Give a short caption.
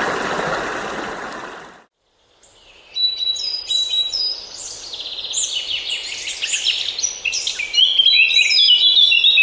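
Running water.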